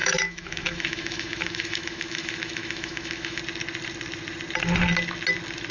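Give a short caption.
Underwater sound picked up through a GoPro's waterproof housing on a fishing line: a faint steady hiss with a thin low hum.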